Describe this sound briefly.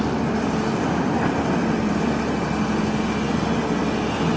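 Caterpillar hydraulic excavator's diesel engine running steadily, swelling a little louder a few times.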